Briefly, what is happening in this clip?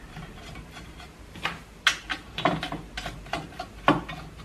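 Irregular metallic clicks and knocks, about eight, from hands working the bar nut and handmade metal chain cover of a Jonsered 2077 chainsaw. The saw is not running.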